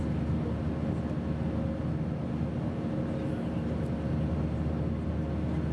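Steady cabin noise of an Airbus A320 airliner in flight: the drone of its IAE V2500 turbofan engines and the rush of air over the fuselage, with a few steady low hum tones and no change in pitch or level.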